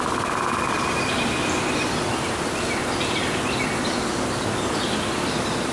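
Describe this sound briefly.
Woodland songbirds calling.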